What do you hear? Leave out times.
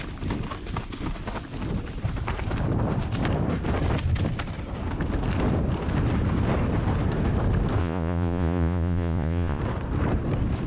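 A Canyon Torque carbon full-suspension mountain bike descending a leafy dirt singletrack: continuous tyre and wind rumble on the helmet microphone, with frequent knocks and rattles from the bike going over roots and stones.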